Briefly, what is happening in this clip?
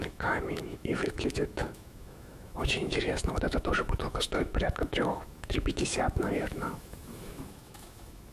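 A man whispering close to the microphone in several stretches with short pauses, with many soft clicks through it.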